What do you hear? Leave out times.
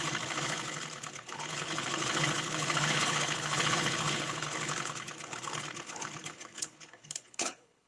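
Black domestic sewing machine stitching a seam through blouse fabric.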